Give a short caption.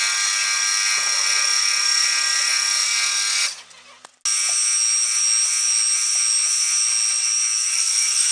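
Milling machine spindle running with a steady high-pitched whine while a drill works into an aluminium block.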